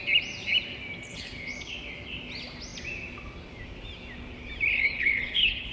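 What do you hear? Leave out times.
A flock of small birds chirping and twittering together in rapid, overlapping calls.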